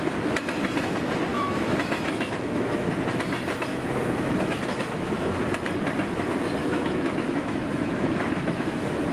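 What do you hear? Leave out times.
Freight cars of a fast-moving Norfolk Southern mixed freight train rolling past, steel wheels clicking steadily over the rail joints in a continuous rumble.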